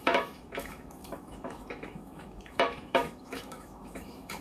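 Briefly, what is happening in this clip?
Close-miked eating: chewing and mouth sounds, with a spoon and fork clicking and scraping on a plate. Scattered short clicks.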